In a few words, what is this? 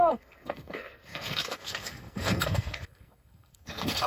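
human voice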